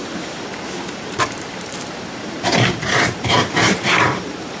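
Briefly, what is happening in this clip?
A few short scrapes as ground garlic and hot pepper paste is scraped out of a granite mortar.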